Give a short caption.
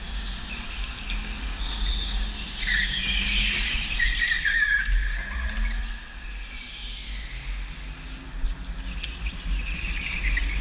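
Go-kart driven hard round an indoor track.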